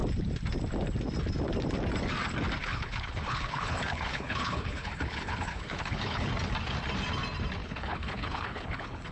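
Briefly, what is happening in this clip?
Hooves of a mule team and horses clopping on a dirt road, with the rattle of passing wooden-wheeled wagons and carriages.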